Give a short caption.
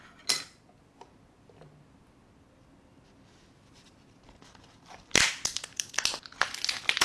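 Handling a small hard-plastic lamp while opening its battery compartment.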